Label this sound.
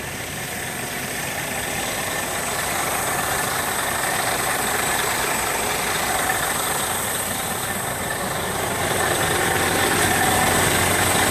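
truck engine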